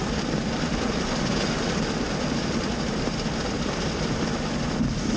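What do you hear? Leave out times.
Heavy rain drumming steadily on a car's roof and windshield, heard from inside the cabin.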